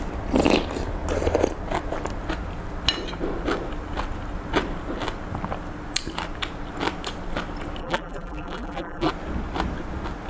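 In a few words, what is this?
chewing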